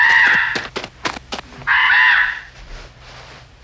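A crow cawing twice: two loud, harsh caws, each about half a second long, the first right at the start and the second about two seconds in.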